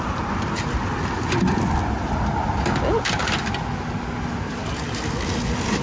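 A steady rush of passing road traffic and wind on an open highway bridge, with a few brief clicks and crinkles a couple of seconds in.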